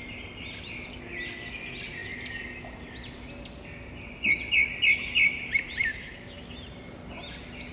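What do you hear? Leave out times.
Duckling peeping.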